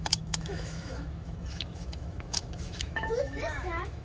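A few light clicks and scrapes of a metal pick and fingers working the o-ring in the groove of a diesel's oil filter cap, over a low steady hum.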